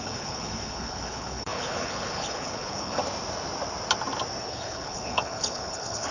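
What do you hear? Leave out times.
A steady, high-pitched insect chorus, with scattered light clicks and taps from hands fitting a wiring connector and handling the engine wiring harness.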